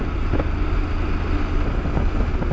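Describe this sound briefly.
Motorcycle engine running steadily at cruising speed, a continuous low rumble heard from the moving bike.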